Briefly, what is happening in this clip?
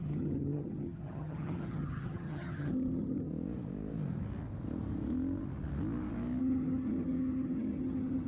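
Motocross bike engine heard from on board, revving hard and falling back again and again as the rider accelerates out of corners and over jumps and shuts off for braking.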